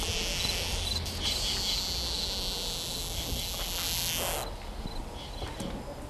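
Insects chirping in short, repeated pulses over a high hiss. The hiss cuts off suddenly about four and a half seconds in, leaving fainter chirps and a few sharp clicks near the end.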